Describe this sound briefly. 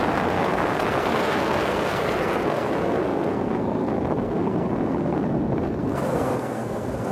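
Turbocharged Nissan S13 Silvia engine pulling hard through a sprint lap, mostly buried under heavy wind noise on the microphone.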